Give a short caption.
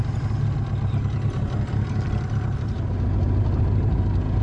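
Outboard motor on a small skiff running steadily at low trolling speed, a constant low drone.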